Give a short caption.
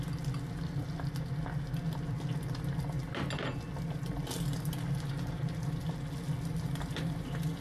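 Beaten egg sizzling in a rectangular tamagoyaki pan over a gas burner, over a steady low hum. A few sharp knocks of the metal pan and chopsticks break in.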